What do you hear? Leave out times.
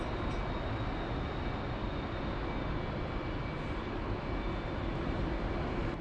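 Steady industrial drone of running machinery, carrying a couple of constant high whining tones.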